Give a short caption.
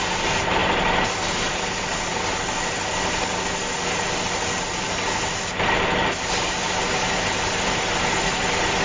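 Gravity-feed air spray gun hissing steadily as it sprays paint, with a few brief breaks in the hiss. A steady hum runs beneath.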